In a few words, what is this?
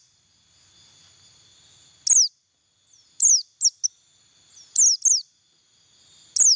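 white-eye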